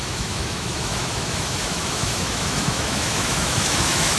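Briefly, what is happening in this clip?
Flash-flood surge of muddy water carrying a mass of logs and branches down a rocky mountain stream bed: a steady, deep rushing noise that grows louder as the front passes.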